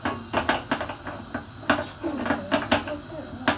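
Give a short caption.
Kitchen clatter of a frying pan, pots and utensils being handled on the counter: a string of knocks and sharp metallic clinks, several of them ringing briefly.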